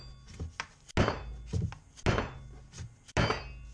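Mallet striking the outside of a PVC pipe mold: four sharp knocks about a second apart, with a few lighter taps between, as the pipe is tapped around to free a resin casting that has stuck inside it.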